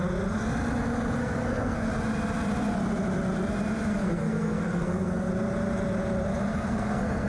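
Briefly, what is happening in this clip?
FPV quadcopter's brushless motors and propellers buzzing, the pitch rising and falling continually with the throttle.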